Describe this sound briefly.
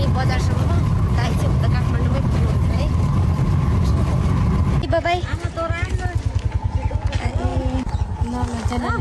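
Steady engine and road rumble of a moving vehicle heard from inside its canopy-covered back.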